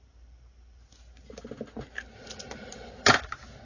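A felt-tip marker coloring in a square on a paper savings-challenge card, and the card and marker being handled. Light scratches and ticks grow busier from about halfway, with one sharp click about three seconds in.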